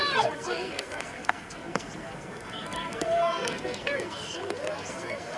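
Shouting from people at a soccer field: one high voice holds a long call for about a second, ending in a falling slide, then scattered shorter calls from further off.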